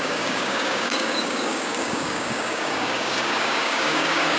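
Steady road and wind noise with a low engine hum that grows a little toward the end, as a car draws up to cross. There is one sharp click about a second in.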